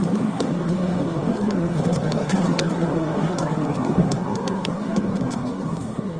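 Wind rushing over the microphone and road noise from a Tesla Roadster electric sports car driving with its top down, a steady low rush.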